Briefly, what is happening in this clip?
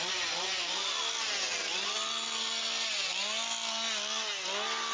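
Chainsaw engine revved over and over.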